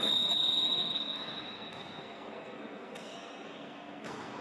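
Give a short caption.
A referee's whistle blown in a long blast.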